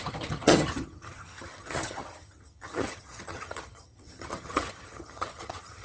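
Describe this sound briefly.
Industrial sewing machine stitching in short runs, a fast even clatter of needle strokes, with pauses between runs.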